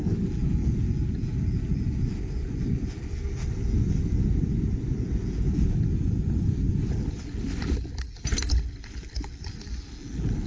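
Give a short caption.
Wind buffeting the bike-mounted camera's microphone, with tyre noise and scattered clicks and rattles from a mountain bike riding over pavement and a dirt trail.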